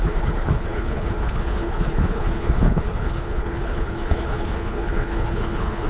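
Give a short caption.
Electric bike riding along.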